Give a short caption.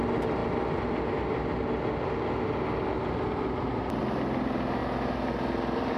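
Combine harvester running steadily while threshing barley, its engine and threshing machinery giving a steady hum.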